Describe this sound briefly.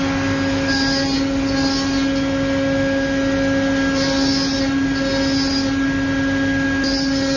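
CNC wood-carving router at work: the spindle runs with a constant steady whine.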